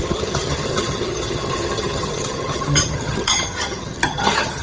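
Water poured into a pressure cooker of fried beef keema, sizzling steadily in the hot oil, then a steel ladle stirring and knocking against the aluminium cooker's side about four times near the end.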